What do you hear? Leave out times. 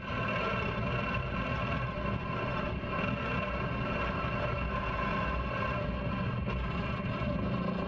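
Mud-modified lawn tractor's small petrol engine running steadily as the tractor drives through mud, heard close up from a rear-mounted camera.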